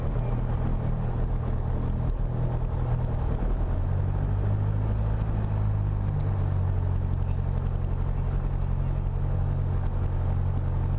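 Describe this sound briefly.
Piper PA-28 Warrior III's Lycoming four-cylinder engine and propeller running at low power while taxiing, heard in the cockpit.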